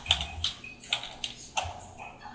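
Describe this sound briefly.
Typing on a computer keyboard.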